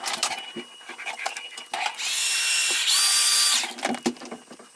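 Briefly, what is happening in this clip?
Handheld hair dryer drying the wet watercolour painting.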